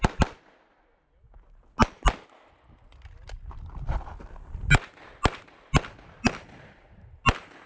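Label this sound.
pistol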